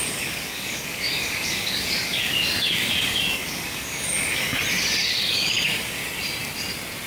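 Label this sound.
songbird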